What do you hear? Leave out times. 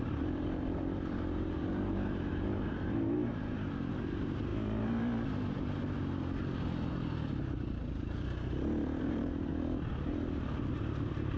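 KTM 350 XC-F dirt bike's single-cylinder four-stroke engine running hard while ridden, the revs climbing and dropping again and again with throttle and gear changes.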